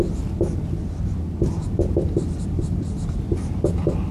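Dry-erase marker writing on a whiteboard: a faint string of short, irregular squeaks and taps as each letter is stroked out.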